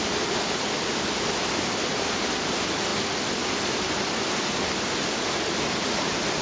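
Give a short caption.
Steady rush of river water pouring over a falls, an even hiss with no breaks.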